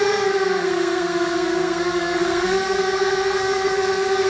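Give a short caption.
Electric motor and propeller whine of an FPV model aircraft, heard through its onboard camera's microphone.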